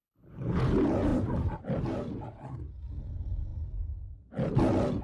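The Metro-Goldwyn-Mayer studio logo's lion roar. There are two roars back to back, then a low rumbling breath, then a third roar near the end that fades out.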